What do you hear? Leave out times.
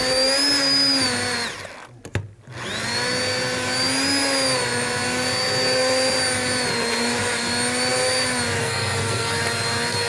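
Commercial immersion (stick) blender running in a pot of squash soup, pureeing it, its motor pitch wavering up and down as the blade works through the soup.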